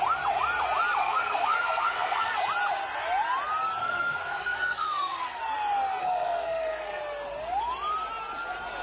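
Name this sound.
ambulance siren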